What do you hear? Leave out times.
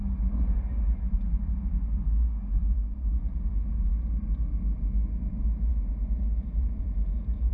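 BMW E92 M3's V8 engine heard from inside the cabin over a steady heavy rumble of road and wind noise.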